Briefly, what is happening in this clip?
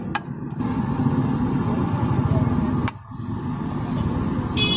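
Street-food stall din over a busy street: a steady hum of traffic and engines.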